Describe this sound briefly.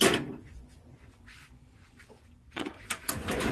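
Steel ammo can with lava rocks on its metal grate being handled.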